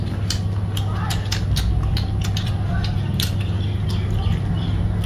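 A person eating rice and curry by hand from a metal plate: irregular wet mouth clicks and lip smacks from chewing, over a steady low hum.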